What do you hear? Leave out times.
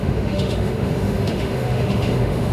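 Young mynas chirping: scattered faint short chirps.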